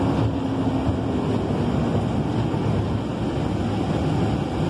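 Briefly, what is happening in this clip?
Inside a moving city bus: steady engine and road noise while it travels at speed. A faint whine slowly falls in pitch in the latter half.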